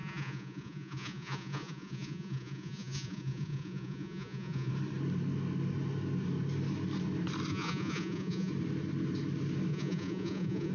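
Cardboard box and plastic packaging rustling and crackling in several short bursts as a frozen breaded vegan fish fillet is unpacked, over a steady low hum.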